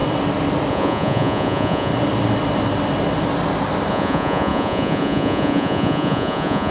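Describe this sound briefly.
R32 subway car running on elevated track as it moves away from a station: a steady motor hum and wheel rumble with a faint steady whine.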